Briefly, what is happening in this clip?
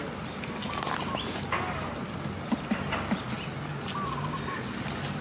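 Long-tailed macaques give a few brief, faint squeaks.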